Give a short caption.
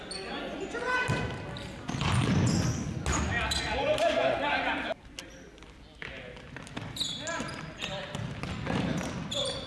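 Futsal ball being kicked and bouncing on a hardwood gym floor, a string of irregular knocks echoing in the large hall, amid players' and spectators' indistinct voices.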